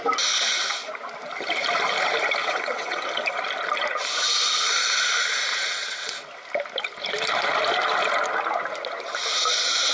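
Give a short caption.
Scuba diver breathing through a regulator underwater.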